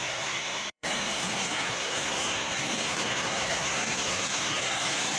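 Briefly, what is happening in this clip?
Roco model FS E.656 electric locomotive and its coaches running on model railway track: a steady rolling hiss of small wheels on the rails.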